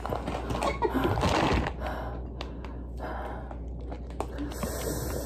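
A person's sharp, noisy intake of breath about one and a half seconds in, the kind of gasp drawn in against the burn of very spicy food, amid quieter eating noises.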